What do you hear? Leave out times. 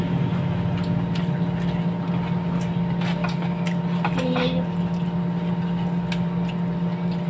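Chewing and the small clicks and taps of food and utensils being handled at a meal, over a steady electrical hum with several fixed tones that is the loudest sound throughout.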